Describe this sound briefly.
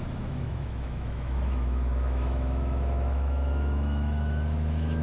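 Cummins ISM diesel of a Freightliner FLD 112 semi tractor heard from inside the cab, pulling under load. The revs climb with a rising whine and drop off at each upshift, several times.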